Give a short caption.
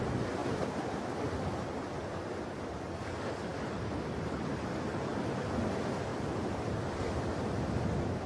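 Sea surf: a steady rush of waves washing in.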